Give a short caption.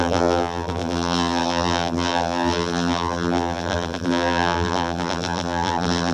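Enduro dirt bike engine riding a rough rocky trail, its revs rising and falling as the throttle is worked, with knocks and rattles from the bumps.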